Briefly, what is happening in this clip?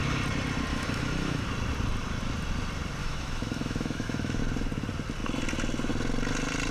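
Yamaha WR250F's four-stroke single-cylinder engine being ridden, revving up and down repeatedly with its pitch rising and falling with the throttle.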